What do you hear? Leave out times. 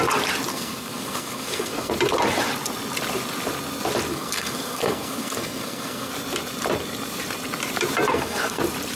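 A spatula stirring chunks of beef and vegetables in a pot of stew, clacking and scraping against the pot now and then over a steady hiss.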